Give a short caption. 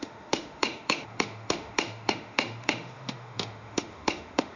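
Hand hammer striking a red-hot bar of forge-welded wrought iron and 1084 high-carbon steel on an anvil, forging a knife.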